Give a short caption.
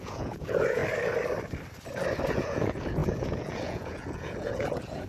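Two Rottweilers play-growling as they tug against each other on a rope, in several rumbling growls.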